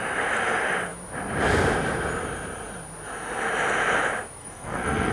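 A person breathing close to the microphone: about four soft rushes of air, each roughly a second long, with short pauses between them.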